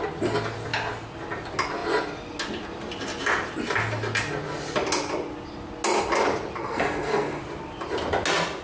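Irregular metallic clicks and clanks as a parking brake cable and its end fittings are worked into place against the car's frame and brake linkage. Two sharper knocks stand out, about six and a half and nearly eight and a half seconds in.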